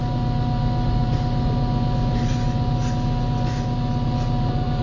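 A steady machine drone, with a constant hum over an even hiss and a few faint clicks.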